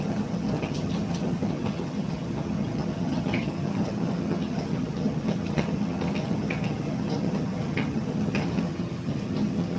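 Utility knife cutting through a dead stingray's tough, leathery skin and flesh on a plastic cutting board: irregular small clicks and scrapes over a steady low hum.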